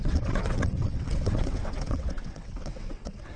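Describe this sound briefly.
Mountain bike riding down a rough dirt forest trail: tyres rumbling over the ground and roots, with the bike rattling and knocking over the bumps and wind on the microphone.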